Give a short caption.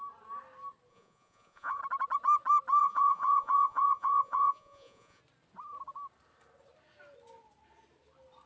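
Local-strain zebra dove (perkutut lokal) singing.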